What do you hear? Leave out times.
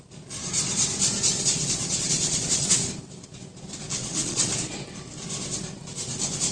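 Garlic cloves rubbed across a flat metal hand grater: rasping grating strokes in four spells with short pauses between them.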